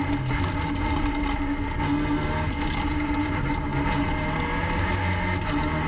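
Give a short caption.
Peugeot 208 R2 rally car's 1.6-litre four-cylinder engine driven hard, heard from inside the stripped cabin: revving high and loud, its pitch climbing and dropping again and again as it shifts gears, over steady road and tyre noise.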